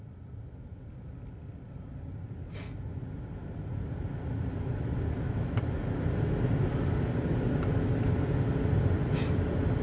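2005 Chevy Tahoe's HVAC blower motor speeding up as the fan control is turned up, the rush of air from the vents growing steadily louder and levelling off about six and a half seconds in, with a faint motor whine. Two sharp clicks from the climate-control panel, about two and a half seconds in and near the end. The blower runs properly on its newly replaced blower motor resistor.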